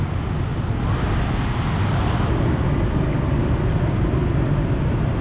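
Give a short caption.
Street traffic noise: a steady wash of passing vehicles with no single one standing out.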